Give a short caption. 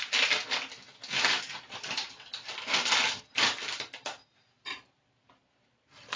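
Metal spoon stirring dry flour and cornstarch in a glass bowl, clinking and scraping against the glass. A few scattered clinks come first.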